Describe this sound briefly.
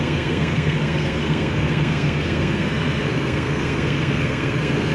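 Excavator's diesel engine running steadily, a low even drone.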